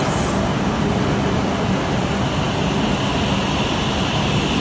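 E6 series Komachi Shinkansen train starting to pull away slowly just after uncoupling from an H5 Hayabusa: a steady low rumble of the train and station, with a short high hiss about half a second in and a faint steady high tone coming in partway through.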